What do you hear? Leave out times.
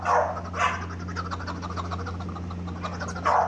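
Small puppies yapping in three quick flurries of short, high yaps over a steady low hum.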